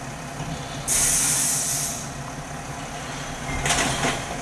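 Recycling truck's diesel engine running steadily at a standstill. About a second in, a loud burst of hissing air lasts about a second, typical of an air-brake release. Near the end comes a shorter, rougher burst of noise.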